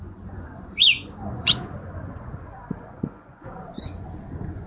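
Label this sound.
cardinal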